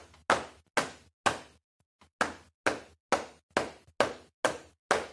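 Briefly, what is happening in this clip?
Hand-clapping game rhythm.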